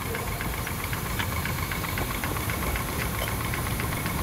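1-inch-scale Minnie model steam traction engine running, its engine giving a steady run of small, even exhaust beats over a light hiss.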